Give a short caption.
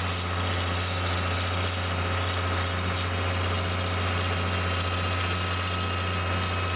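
A Bell B25B articulated haul truck's six-cylinder ADE366TI turbo diesel running.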